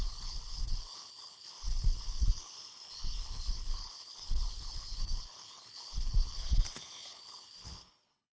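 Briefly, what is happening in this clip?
High-speed dental drill whining steadily with a slight waver in pitch over a hiss of water spray, as it cuts into a decayed tooth.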